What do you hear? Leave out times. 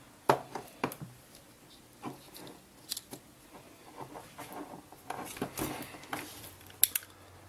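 Irregular small clicks, taps and rustles of hands handling an RC car ESC's wires while setting up to solder them.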